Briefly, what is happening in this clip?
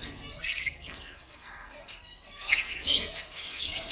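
Flock of budgerigars chattering with rapid, high-pitched chirps and squawks that come in bouts, with short lulls between them.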